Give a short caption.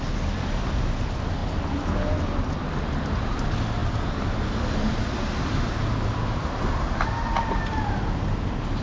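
Street traffic and wind rumbling over a microphone mounted on a moving electric scooter's handlebars.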